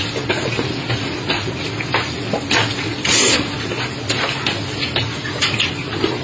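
A man slurping a mouthful of noodles, one loud slurp about three seconds in, with small clicks of chopsticks and chewing over a low steady hum.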